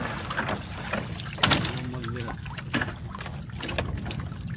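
Small boat on the water: a steady low rumble with water noise, broken by sharp knocks, the loudest at the very start and just under two seconds in.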